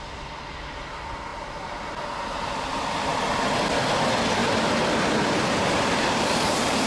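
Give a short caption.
ET2M electric commuter train passing close by.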